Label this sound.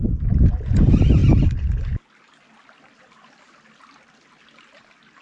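creek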